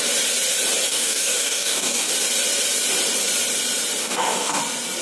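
Onions and ginger-garlic-tomato masala paste sizzling in hot oil in an open pressure cooker, a steady hiss. Two light knocks of the stirring spoon against the pot a little under four and a half seconds in.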